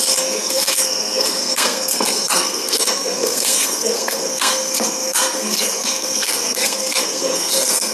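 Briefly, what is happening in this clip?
Metal spoon stirring a thick chocolate cake batter in a bowl, with irregular clicks and scrapes of the spoon against the bowl, over a steady faint high-pitched hiss.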